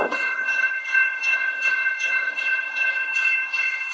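Railroad grade-crossing warning bell ringing in a steady, even rhythm of nearly three strikes a second, signalling that a train is approaching the crossing.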